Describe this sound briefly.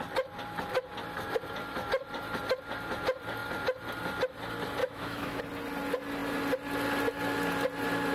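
Old horizontal black oil engine with heavy flywheels running slowly.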